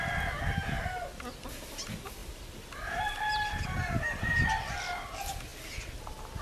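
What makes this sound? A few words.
rooster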